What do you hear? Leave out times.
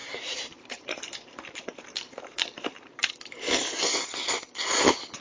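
Close-miked eating sounds: wet chewing of a piece of potato from pork-bone potato stew, with many small mouth clicks.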